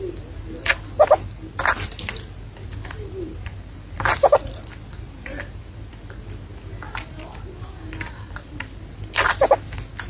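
Red-billed hornbills pecking at a pile of seed and grain on a tree stump: their bills click and crunch in four short clusters a few seconds apart.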